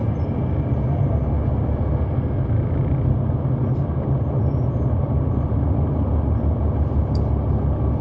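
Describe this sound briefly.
Caterpillar C9 ACERT diesel engine of a 2004 Neoplan AN459 articulated transit bus, heard from on board.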